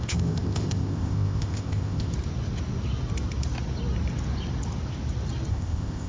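Scattered light clicks and rustles of a squirrel moving through dry leaves and grass, over a steady low rumble.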